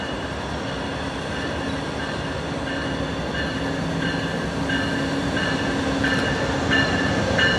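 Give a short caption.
Amtrak Lake Shore Limited passenger train pulling into the station: a steady rail rumble that grows louder as it nears and passes.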